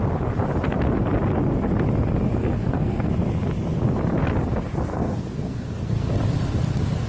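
Wind buffeting the microphone on a moving motor scooter, with the scooter's engine and road noise underneath.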